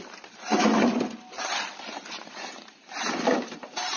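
A shovel scraping into a pile of broken bricks and rubble and tipping the pieces into a wheelbarrow, with the rubble clattering in several rough bursts, the loudest about half a second in.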